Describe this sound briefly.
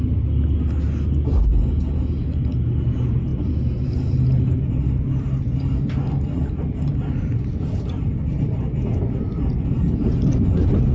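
Low rumble inside a carriage of an NSW TrainLink XPT as the train pulls away from the platform and gathers speed, growing louder over the stretch.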